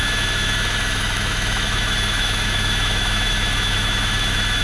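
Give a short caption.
Helicopter engine and rotor running steadily, heard from inside the cabin: a low, pulsing rotor thrum with a steady high whine over it.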